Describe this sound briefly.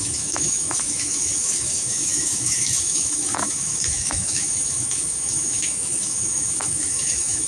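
Outdoor ambience: a steady high-pitched insect hum.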